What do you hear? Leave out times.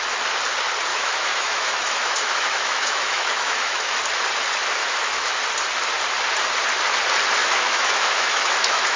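Steady rain falling on a perspex shed roof: a dense, even hiss of many drops with scattered sharper ticks, swelling slightly now and then.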